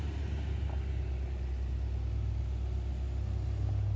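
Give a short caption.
Loaded Mitsubishi L300 pickup's engine working hard as it pulls away up a steep climb after stalling there.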